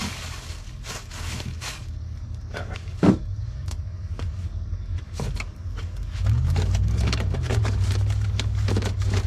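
Plastic bag rustling and small clicks and clatters of gear being handled on a vehicle's tailgate, over the low drone of a nearby vehicle's engine. The drone grows louder about six and a half seconds in, and its pitch rises and falls briefly.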